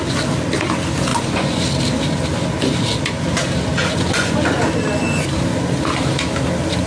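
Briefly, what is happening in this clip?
Kitchen work clatter.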